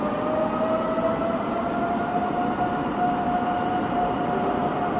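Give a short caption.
Nishitetsu electric train's traction motors whining as it pulls away.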